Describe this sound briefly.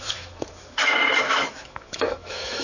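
Close-miked eating and handling sounds.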